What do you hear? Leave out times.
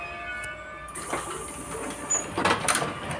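Commuter train standing at a platform with a steady hum and several held tones.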